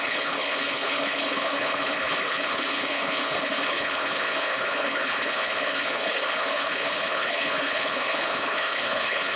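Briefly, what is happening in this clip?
Handheld craft heat tool running steadily, its fan blowing hot air to dry glue on a decoupaged napkin, with a steady motor hum under the rush of air.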